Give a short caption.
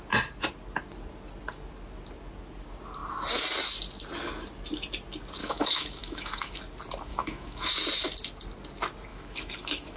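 A person slurping and chewing hot dry noodles (reganmian).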